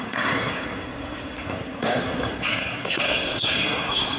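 Pickleball rally: four sharp pops of paddles striking the plastic ball, the first the loudest, echoing in a large hall, with short high sneaker squeaks on the court between the later hits.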